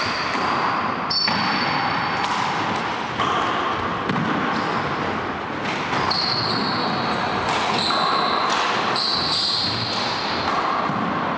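Handball rally: a rubber ball smacked by gloved hands and slapping off the court walls and floor every second or two, with an echo after each hit. Sneakers squeak briefly on the hardwood floor several times in between.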